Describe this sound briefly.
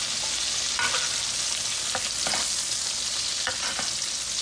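A steak frying in butter and oil in a cast-iron skillet: a steady sizzle while it is basted. About a dozen sharp metal clinks of a spoon and fork against the pan break in.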